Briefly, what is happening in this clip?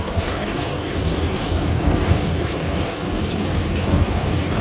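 International Harvester 321 combine harvester running as it drives along a dirt track: a steady engine-and-machinery drone heard from the driving seat.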